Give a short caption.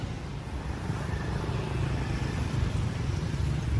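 Street traffic, mostly motorbikes, passing on a city road, with a steady low engine rumble.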